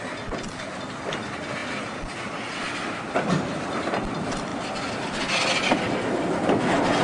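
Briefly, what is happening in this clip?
Railway flatcar rolling along the track toward and past close by, its steel wheels running on the rails.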